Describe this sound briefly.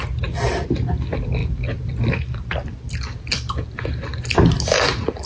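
A person chewing fried food up close to the microphone.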